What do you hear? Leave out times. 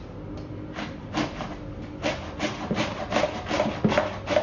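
A potato in a plastic hand guard is pushed back and forth across the blade of a plastic box mandoline slicer.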